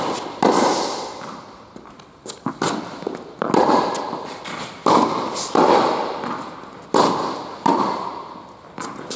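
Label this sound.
tennis ball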